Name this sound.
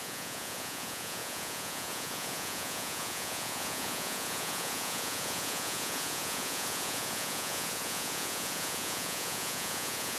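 stream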